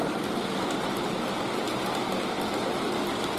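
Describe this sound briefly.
Fleischmann BR 151 model electric locomotive and its freight wagons rolling along model railway track: a steady, rain-like rushing clatter of small wheels on rails.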